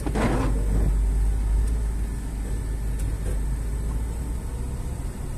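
Car driving slowly along a snowy forest road, giving a steady low rumble of engine and tyres.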